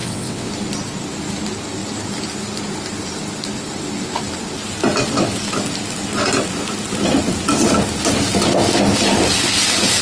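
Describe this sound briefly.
Metal spatula scraping and clinking against a steel wok while diced potatoes and onions are stirred and fried, over a steady sizzle.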